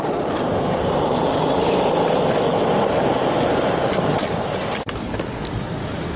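Skateboard wheels rolling on concrete, a steady rolling noise. It cuts off abruptly about five seconds in, leaving fainter background noise.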